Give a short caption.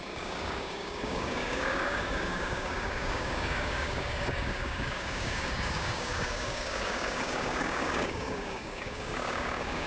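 RFN Rally Pro electric dirt bike's motor whining, its pitch rising and falling as the bike speeds up and slows, over wind rushing on the microphone that grows louder with speed.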